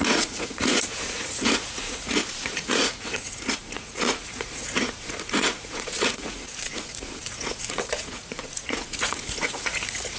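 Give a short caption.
A person biting and chewing a crunchy bubble waffle.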